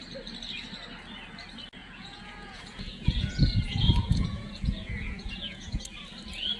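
Small birds chirping repeatedly, many short quick calls overlapping. A low rumbling noise rises about three seconds in and lasts a second or so, the loudest thing heard, with a shorter one near the end.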